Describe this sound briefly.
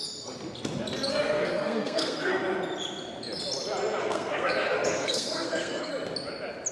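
A basketball bouncing on a hardwood gym floor during play, with repeated sharp bounces, high-pitched sneaker squeaks and players calling out. All of it echoes in a large, nearly empty gym.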